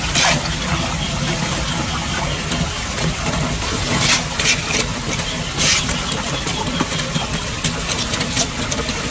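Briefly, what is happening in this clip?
Small hand rake scraping and clicking against a metal drain grate and wet concrete as leaves and debris are pulled off, in irregular strokes, over water running into the drain and a steady low hum.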